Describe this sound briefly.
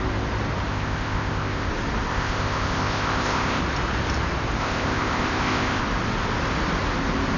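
Steady, loud noise of dense road traffic on a multi-lane highway: cars, pickups, buses and motorbikes passing, with a constant engine hum.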